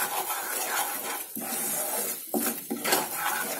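Wooden spatula stirring and scraping a loose besan-and-ghee paste around a non-stick pan, soft rubbing strokes with a few brief pauses.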